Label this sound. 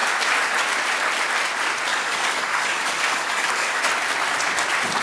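applause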